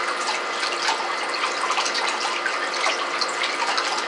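Patio water fountain trickling steadily into its basin, with many small drips and splashes.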